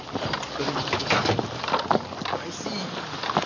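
A horse's hooves clopping in uneven knocks, with indistinct voices in the background.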